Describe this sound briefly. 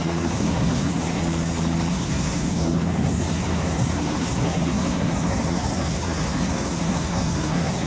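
Helicopter running close by.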